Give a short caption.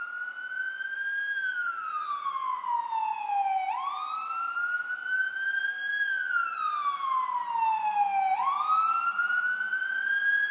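Siren of a 2012 KME fire pumper sounding a slow wail.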